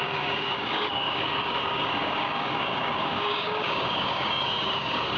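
Table saw running steadily while thin plywood panels are pushed through the blade.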